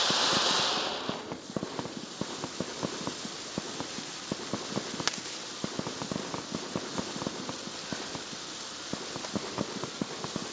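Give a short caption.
Dominator Eco 'Diamonds and Emeralds' firework fountain burning.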